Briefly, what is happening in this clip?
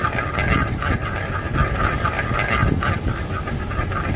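Train running on rails, its wheels clattering quickly.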